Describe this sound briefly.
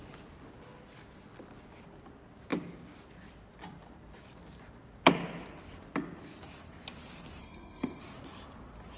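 A few scattered knocks and rubbing as the door's window trim is worked by hand.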